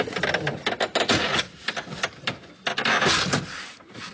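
Hard plastic lower dash trim panel on a 2007–14 GM truck rubbing, scraping and clicking as it is pushed and lined up into place, in irregular bursts that are loudest about a second in and again past three seconds.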